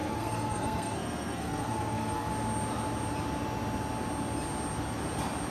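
Induction melting furnace and its power cabinet running at full power while melting copper: a steady rushing hum with a thin, steady high whine over it.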